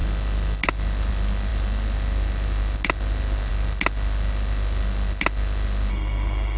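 Four sharp computer mouse clicks at uneven intervals over a steady low electrical hum.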